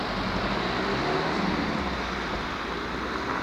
Reduty Ordona, Szczecin, Poland
Scene at the crossroad.